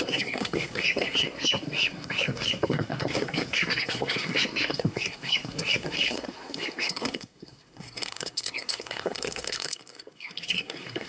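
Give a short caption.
American Pekin ducklings peeping: many short, high chirps in quick runs, over close rustling and knocking as they move about in the wood shavings right beside the microphone.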